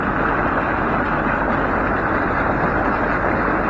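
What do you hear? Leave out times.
Steady rushing of a small stream's flowing water.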